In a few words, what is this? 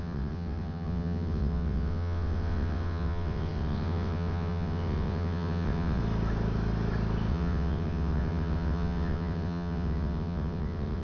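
vehicle engine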